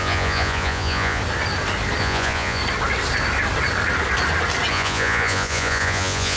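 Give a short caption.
Birds calling in the background, with short chirps and calls scattered through.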